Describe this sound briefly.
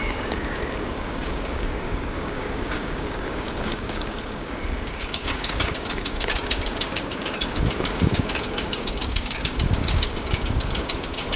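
Bicycle freewheel ticking rapidly as the bike coasts, over steady tyre and road noise.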